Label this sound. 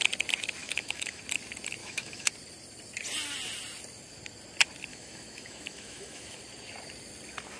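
vehicle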